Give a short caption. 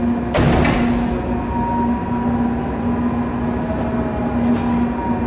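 Subway train standing at an underground platform, with a steady hum throughout.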